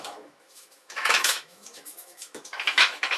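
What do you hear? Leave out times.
Glass jars and containers clinking and knocking as they are picked up and set down on a hard kitchen countertop, in quick runs of taps.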